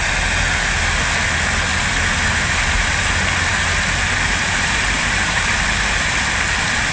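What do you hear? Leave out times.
Pond fountain's water falling and splashing into the pond, a steady hiss over a low rumble.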